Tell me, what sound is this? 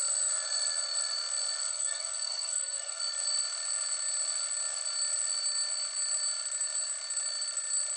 Sound effects > Objects / House appliances
ALRMClok-Blue Snowball Microphone, CU Windup, Ringing Nicholas Judy TDC
A wind-up alarm clock ringing.
alarm, Blue-brand, clock